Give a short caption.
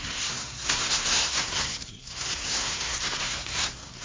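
Plastic bag crinkling and rustling right at the microphone while it is used to pick up dog poop from the grass, in several bouts with short pauses.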